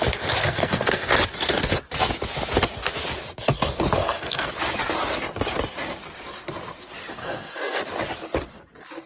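Kraft packing paper rustling and crinkling as it is pulled aside and handled, with many sharp crackles. The rustling dies down over the second half.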